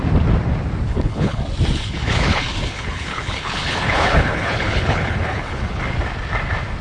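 Wind rushing over the microphone of a moving skier, with the hiss and scrape of skis carving over packed snow.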